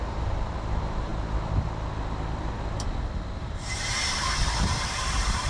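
Outdoor unit of a 2002 Goodman CPLJ 5-ton heat pump running with a steady low hum. About three and a half seconds in, a loud steady hiss sets in suddenly on top of it.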